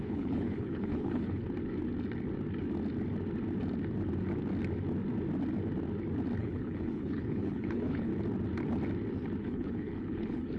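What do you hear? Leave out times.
Steady low noise of a bicycle riding along a snow-covered road, picked up by an action camera on the front fork: wind on the microphone mixed with tyre noise on snow.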